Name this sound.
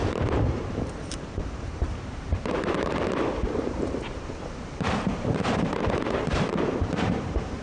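fireworks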